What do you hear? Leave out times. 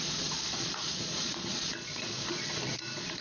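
Metal spoon stirring thin flour-and-water batter in a glass bowl: steady wet scraping with scattered small clinks of the spoon against the glass.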